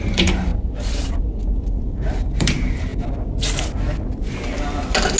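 Small scraping and clicking handling noises from a brass termiticide injection lance being worked at drilled holes in a wooden window frame, over a low steady hum, with a louder rustling noise near the end.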